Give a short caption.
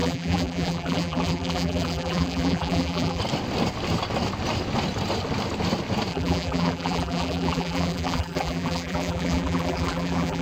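Jaw crusher running and crushing stone. A loud, steady machine drone mixed with constant cracking and clattering of rock between the jaws.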